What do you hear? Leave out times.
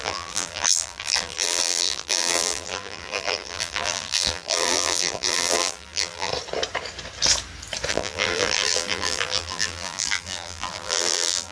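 Close-miked eating: cold buckwheat noodles slurped in loud bursts, with chewing and light clinks of a spoon and chopsticks between them.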